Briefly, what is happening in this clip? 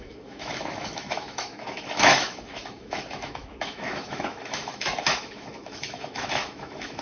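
Irregular light clicking and tapping.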